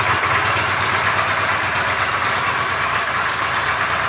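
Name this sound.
motorcycle engine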